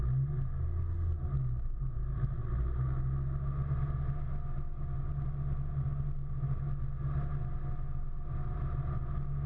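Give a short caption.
Vehicle engine running steadily as it drives along, with road noise underneath.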